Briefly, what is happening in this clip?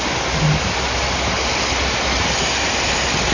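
Steady road and tyre noise of a moving car, heard inside the cabin, with a few low thumps.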